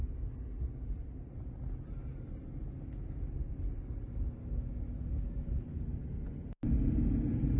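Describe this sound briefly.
Steady low road and engine rumble inside a moving car's cabin.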